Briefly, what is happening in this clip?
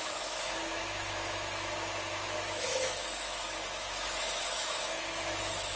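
Bench grinder spinning up and running, with a steel piece held against the grindstone and ground off in several passes across the wheel, the grinding coming and going.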